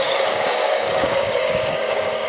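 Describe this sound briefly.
Band saw running and cutting through a round solid-wood log in several passes, the blade's cutting noise swelling and easing as the wood is fed.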